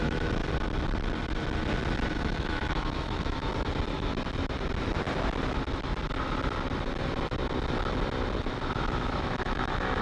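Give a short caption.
Small motorcycle engine running while riding along the road, under a steady rush of wind noise on the microphone, with faint engine pitch lines shifting now and then.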